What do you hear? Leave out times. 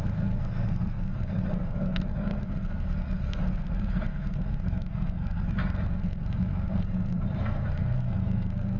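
Quad bike (ATV) engine running steadily as the bike rides along a wet, rocky track, heard as a heavy low rumble, with scattered sharp ticks throughout.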